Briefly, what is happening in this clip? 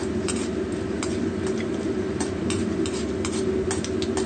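Chana dal and peanuts frying in hot oil in an iron kadai, crackling with many small irregular pops, while a steel ladle stirs and scrapes against the pan. A steady hum runs underneath.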